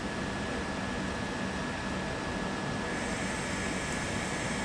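Southeastern Class 375 Electrostar electric multiple unit standing at the platform waiting to depart, its onboard equipment giving a steady hum with a high, even whine. A hissier layer grows louder about three seconds in.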